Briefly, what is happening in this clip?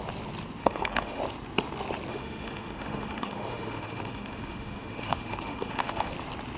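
Irregular crackling, rustling and knocking as dry and damp feed meal is worked by hand in a plastic basin.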